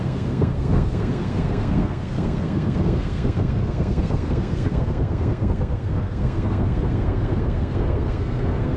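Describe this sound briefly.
Wind buffeting the camera microphone on a moving boat, over the boat's steady low running noise and rushing water.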